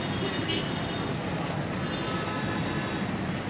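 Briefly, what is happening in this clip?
Steady hiss of heavy rain on a wet city street, mixed with road traffic and tyres on the wet road.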